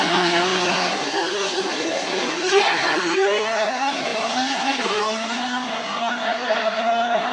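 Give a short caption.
McLaren MCL34's Renault E-Tech 19 turbocharged V6 hybrid power unit running steadily.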